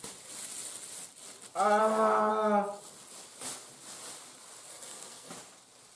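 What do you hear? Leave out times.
Plastic packaging rustling and crinkling as a parcel is unwrapped.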